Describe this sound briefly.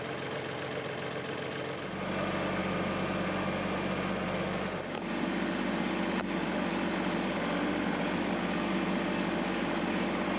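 An engine idling steadily.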